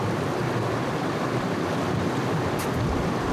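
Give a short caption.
Fast-flowing river rushing over rocks, a steady noise of running water.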